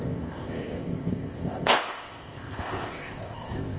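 Starter's gun fired once to start a 400 m race: a single sharp crack about two seconds in.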